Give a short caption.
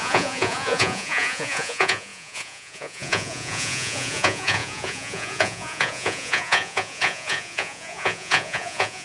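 Metal spatula scraping and clacking repeatedly on a large flat steel pan as rice pin noodles with bean sprouts are stir-fried, over a steady sizzle of frying.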